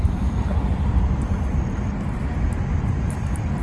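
Steady low rumble of a vehicle heard inside a car cabin, with a few faint clicks and taps from a dipping-sauce cup being handled.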